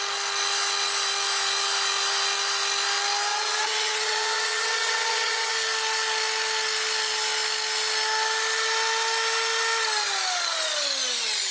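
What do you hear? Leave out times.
Electric power tool fitted with a Scotch-Brite abrasive disc, scouring rust off a steel rifle barrel. A short burst first.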